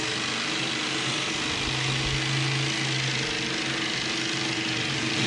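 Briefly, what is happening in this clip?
Corded electric jigsaw cutting through a plywood sheet, running steadily.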